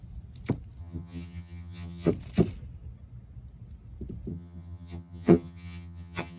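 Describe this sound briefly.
A wooden-handled knife slicing a block of Spam on a wooden cutting board: several sharp knocks as the blade goes through onto the board.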